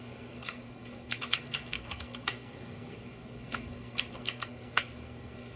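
Keystrokes on a Sunsonny SK-K1 mechanical keyboard with clicky Outemu Blue switches and ABS double-shot keycaps. A single click, then a quick run of about eight, a pause of about a second, then a few scattered clicks near the end.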